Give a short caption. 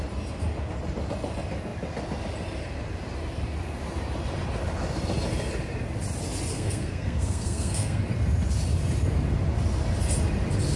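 Double-stack intermodal freight train of container-laden well cars rolling past: a steady rumble of steel wheels on rail, with brief high-pitched wheel squeals here and there.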